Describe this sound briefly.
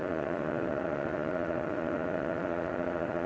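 Small CNC router running.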